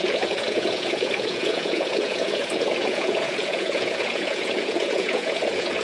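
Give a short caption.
Water pouring and splashing steadily into a fish pond: a continuous trickling rush.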